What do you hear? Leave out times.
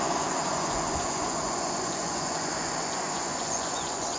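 Steady high-pitched insect chorus, an unbroken buzz.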